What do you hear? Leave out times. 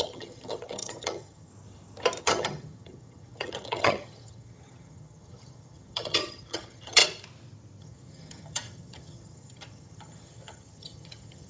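Socket ratchet clicking in short, irregular bursts while the snow thrower's 10 mm carburetor mounting nuts are tightened.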